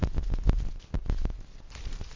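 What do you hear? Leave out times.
Thin dead branches being snapped and handled over dry leaf litter.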